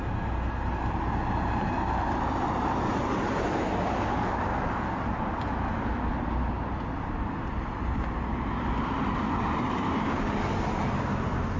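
Two cars passing on a street, each swelling in and fading out, the first about one and a half seconds in and the second near the end, over a steady low rumble.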